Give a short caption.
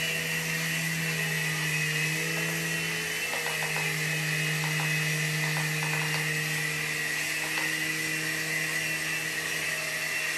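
Night Hunter micro RC helicopter's small electric motors and two rotors running in flight: a steady high-pitched whine over a lower rotor hum that wavers in pitch now and then.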